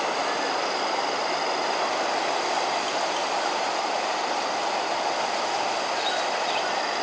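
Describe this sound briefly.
Steady rush of water flowing out of concrete drain culverts, an even noise with no breaks, with insects trilling in a steady high tone above it.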